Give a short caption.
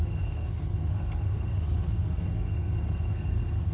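EMD SD40-2 locomotive's 16-cylinder two-stroke diesel engine running steadily under way, heard from inside the cab as a loud, even low drone along with the rumble of rolling on the rails. A thin, steady high whine sits over it.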